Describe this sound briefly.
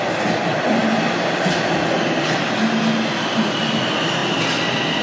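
Bombardier Toronto Rocket subway train pulling into an underground station: a loud rush of wheels on rail that fades as it slows.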